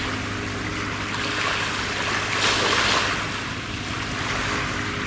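Low steady drone of ship engines heard across the water from a large ferry and the tug working at her bow, with a soft hiss of water wash and wind on the microphone that rises and falls.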